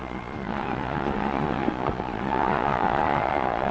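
Stadium crowd noise heard through a TV broadcast: a steady din that swells louder in the second half, with one sharp click about two seconds in.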